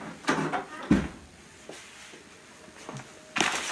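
Oven door being shut, with a single low thud about a second in.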